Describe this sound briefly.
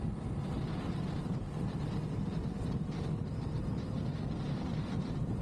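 Ducati DesertX's 937 cc V-twin engine running steadily as the motorcycle rides along a dirt track, with wind rushing over the microphone.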